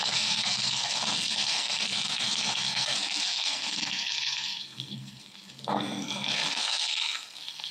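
Shallots and dried red chillies sizzling and crackling in hot sesame oil with mustard seeds and cumin: a tempering being fried. The sizzle drops away about four and a half seconds in. A sharp tap about five and a half seconds in is followed by shorter bursts of sizzling as the pan is stirred.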